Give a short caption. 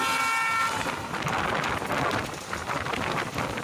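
Running noise of a fast passenger train heard at an open coach door: wheels clattering over the rails under a steady rush of wind.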